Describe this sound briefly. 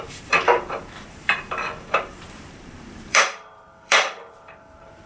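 A hammer strikes a metal drift held against the carrier bearing of a differential carrier, trying to shatter the bearing cage. Softer knocks and clatter come first.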